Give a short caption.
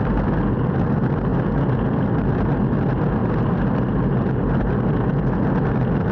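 Longboard wheels rolling over pavement: a steady, unbroken rumble.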